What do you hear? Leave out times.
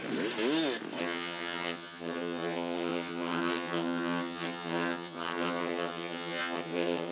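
Motocross bikes, one a Husqvarna, ridden hard round a dirt track. The engines rev up and drop back over and over as the riders accelerate, change gear and land jumps.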